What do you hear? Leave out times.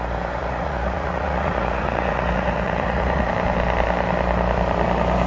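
Diesel train running past.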